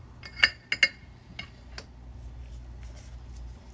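Metal parts clinking against a motorcycle front fork tube as a part is guided down inside it: two sharp, ringing clinks less than half a second apart, then a couple of fainter taps. A low steady hum runs underneath.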